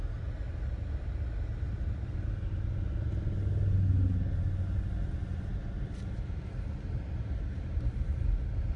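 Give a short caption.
Steady low rumble of a car's engine and tyres on the road, heard from inside the moving car's cabin.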